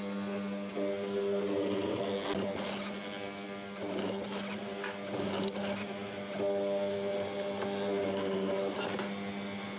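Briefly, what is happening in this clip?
Benchtop hollow-chisel mortiser running steadily, its square chisel and auger plunged into wood again and again to cut a mortise. Several times the cutting gets louder and rougher as the bit bites into the wood.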